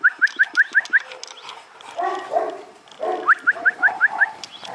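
Animal calls: two quick runs of short rising chirps, about six a second, one at the start and one about three and a half seconds in, with lower, rougher calls between them.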